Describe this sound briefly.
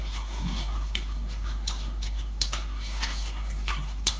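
Close-up mouth sounds of a person eating spicy sauce-covered seafood: wet chewing and lip smacks, with scattered small clicks and a few louder ones. A steady low hum runs underneath.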